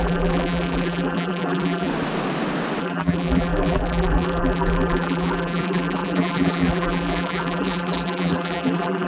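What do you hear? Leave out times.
Steady rush of flowing creek water, with a few brief knocks scattered through it.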